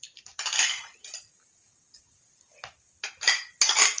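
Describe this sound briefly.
A metal spoon scraping and clinking against a ceramic soup bowl while someone eats. The sound comes in several short bouts of rapid scrapes and clicks, with quiet gaps between them.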